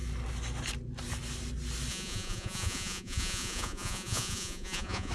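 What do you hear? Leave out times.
Paper pages of a handmade junk journal rustling and crinkling as they are handled and shifted, with many small taps and scrapes.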